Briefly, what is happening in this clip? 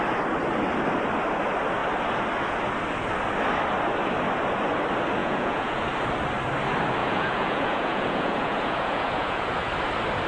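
Steady rushing noise of wind and waves, even and unbroken.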